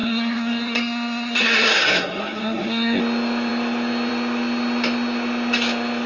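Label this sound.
rotary tool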